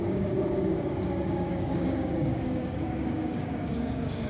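Delhi Metro electric train running, a steady rumble with a faint motor hum that slowly falls in pitch.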